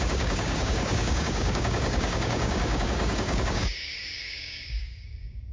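Multi-barrel rotary machine gun firing a continuous, very rapid stream of shots that cuts off suddenly about three and a half seconds in. A high ringing follows over a low rumble and fades away.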